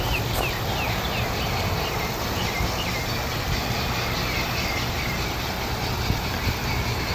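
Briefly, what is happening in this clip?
Outdoor ambience.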